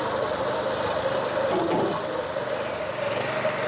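Small petrol engine running steadily, driving a mini monkey hoist's winch with no load on it. A short change in tone comes about halfway through.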